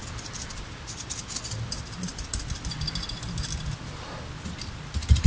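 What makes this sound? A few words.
sponge dauber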